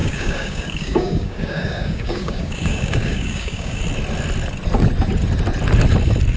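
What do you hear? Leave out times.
Wind rumbling on the microphone of a camera on a moving mountain bike.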